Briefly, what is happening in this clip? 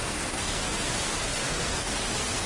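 Steady, unchanging pink noise: an even hiss spread across all pitches, with no tones, clicks or breaks.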